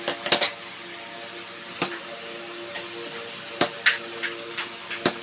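Kitchen knife knocking on a small plastic cutting board as a peeled hard-boiled egg is sliced: a handful of sharp, separate knocks about a second or more apart, the loudest a double knock about half a second in. A faint steady hum lies underneath.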